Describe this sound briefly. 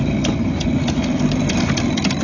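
Hard plastic wheels of a children's wagon rolling over asphalt: a steady rumble with small clicks.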